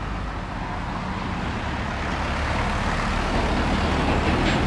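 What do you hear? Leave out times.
Street traffic, with a heavy vehicle passing.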